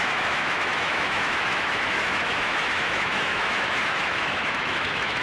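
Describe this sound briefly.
Audience applauding and cheering steadily in a live recording, a dense even clatter of clapping.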